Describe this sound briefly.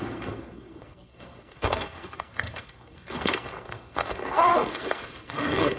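A backpack and school things being handled and packed: irregular rustling and scraping with a few light knocks.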